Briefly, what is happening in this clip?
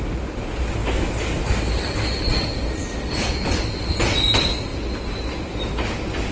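Indian Railways passenger coach running at speed, heard at the open doorway: a steady rumble of wheels on rail with clicks and wind.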